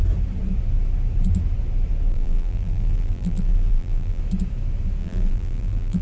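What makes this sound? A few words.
clicking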